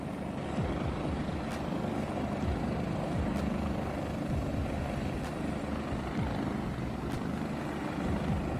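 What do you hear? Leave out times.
Helicopter running on a rooftop helipad before lift-off, a steady rotor and engine noise heard from a distance, mixed with wind on the microphone.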